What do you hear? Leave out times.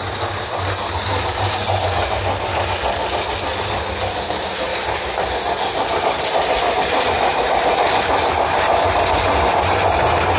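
Motorized LEGO train running on plastic track, its wheels rolling over the rails, with steam-locomotive sound played through the small speaker of an ESU LokSound 5 decoder.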